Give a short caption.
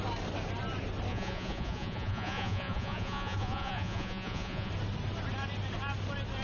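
Steady low drone of a small propeller plane's engine heard inside the cabin in flight, with voices talking over it.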